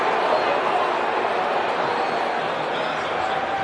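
Stadium crowd noise: a steady murmur of many voices with no clear words, slowly fading.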